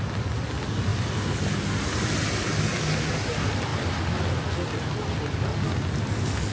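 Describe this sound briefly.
Wind buffeting the microphone in a low rumble over city traffic on rain-soaked streets.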